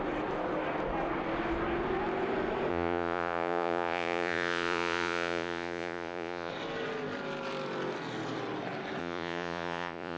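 A pack of stock pickup race trucks running at speed on a short oval, several engines at once. Their engine notes rise and fall as the trucks pass, loudest about three and a half to four and a half seconds in.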